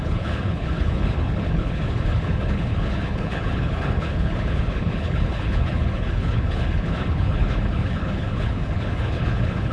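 Rain on a tin roof: a steady, even patter of drops on metal over a continuous low rumble.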